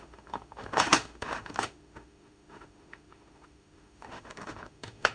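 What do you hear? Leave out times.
Plastic and die-cast toy cars and a toy truck playset being handled and rummaged through: scattered clicks, clatters and rustling.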